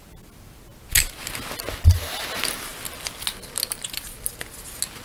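Metal finger rings clicking and tapping against each other close to the microphone: one sharp loud click about a second in, a dull thump just after, then a run of small, irregular clicks.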